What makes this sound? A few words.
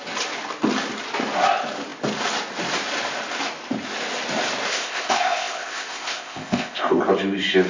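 rustling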